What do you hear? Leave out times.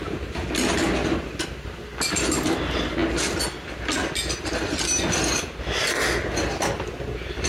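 Fairly faint, irregular clicks, clinks and knocks of hand work under the hood, as the old oil catch can is being got out.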